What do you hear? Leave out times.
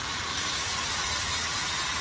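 Electric drill spinning a wad of burning steel wool, throwing sparks.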